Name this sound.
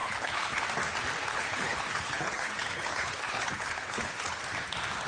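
applause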